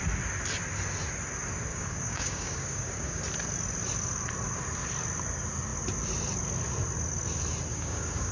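A steady, high-pitched insect chorus, such as crickets, runs unbroken over the low rumble and scuffs of walking with a hand-held camera. A sharp knock sounds just after the start, and a few faint clicks come later.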